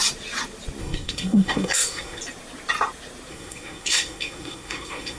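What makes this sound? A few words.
parrot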